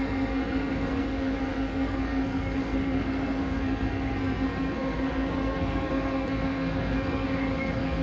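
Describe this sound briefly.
Steady hum of a powered-up, idling Mori Seiki CL-200B CNC turning-center lathe, several steady tones over a low rumble with nothing cutting.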